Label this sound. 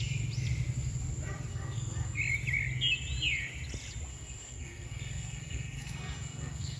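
birds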